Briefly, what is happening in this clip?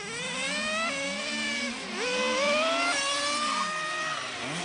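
Small two-stroke petrol engines of 1:5-scale radio-controlled racing cars, revving up and down.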